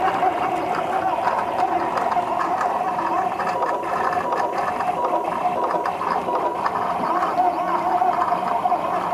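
Stepper motors of a homebuilt Tantillus Plus 3D printer driving the print head through a high-speed print. A steady warbling whine whose pitch keeps wavering as the axes change speed and direction.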